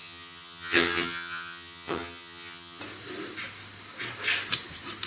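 Knocks and clinks of kitchen work: a glass jar set down on a wooden counter and a kitchen knife cutting fresh cucumbers in half on a cutting board. There are a few separate knocks about a half and one and a half seconds in, then a quicker pair near the end.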